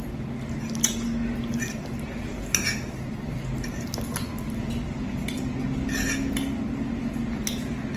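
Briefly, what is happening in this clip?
A metal fork clinking and scraping as noodles are twirled, with soft squishy sounds of noodles being handled, a few short sharp ticks spread through, over a steady low hum.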